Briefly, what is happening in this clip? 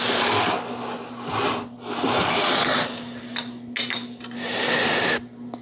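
Soft breathing close to the microphone, with a few sharp clicks and light scrapes as a table-saw miter gauge and its fence stop are slid and adjusted by hand, over a faint steady low hum.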